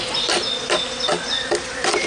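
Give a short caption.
Honeybees buzzing steadily around exposed comb in an opened wooden box hive.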